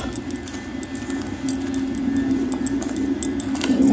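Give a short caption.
Keys jingling in quick, irregular little clinks, over a steady low hum.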